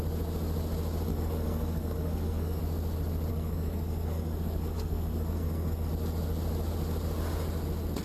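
Helicopter running, heard inside the cabin as a loud, steady low drone with a few steady tones above it. A couple of short clicks come near the end.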